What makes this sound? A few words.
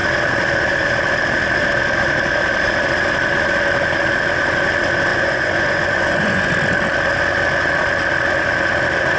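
paramotor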